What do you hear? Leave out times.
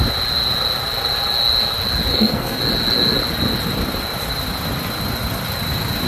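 DAF XF 480 tractor unit's diesel engine idling steadily.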